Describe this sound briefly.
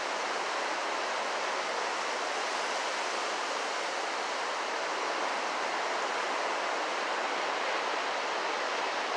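Ocean surf breaking along a beach, heard as a steady, even hiss.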